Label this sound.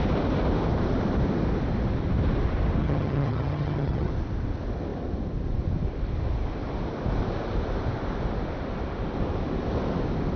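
ocean waves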